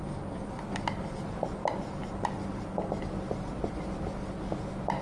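Whiteboard marker writing on a whiteboard: a string of faint, short scratches and taps at uneven intervals as a line of words is written.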